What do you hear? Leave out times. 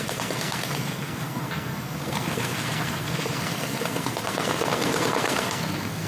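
Ducks giving three short bursts of rapid rattling clicks.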